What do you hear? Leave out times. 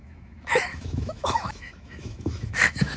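French bulldog puppy snorting and sniffing in a few short, noisy bursts.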